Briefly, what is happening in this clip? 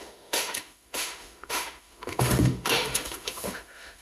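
Irregular knocks, taps and rustles of small objects being handled in a small room.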